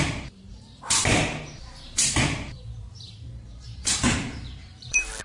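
Four arrow shots from a Turkish/Asiatic-style bow made from a bamboo cutting board. Each is a sharp snap of the string on release, followed about a fifth of a second later by the thud of the arrow striking the target. Near the end there is one short, different click with a high ringing tone.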